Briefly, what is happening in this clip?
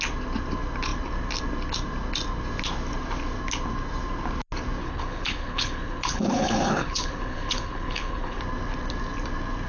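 A person chewing a fish sandwich close to the microphone.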